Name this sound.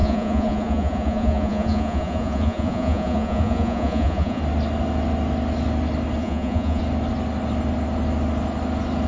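diesel engine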